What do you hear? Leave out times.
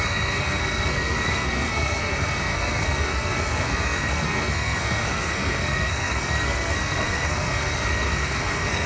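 Jet truck's jet engine running steadily: a loud, even rush with a high, steady whine.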